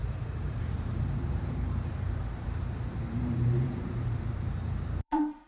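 Steady low ambient rumble with a faint hiss. It cuts off suddenly about four and a half seconds in, and a short ringing tone follows and fades away.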